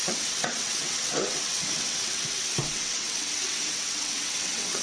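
Steady hiss, with a few soft knocks as a knife cuts through pizza dough and meets the marble countertop.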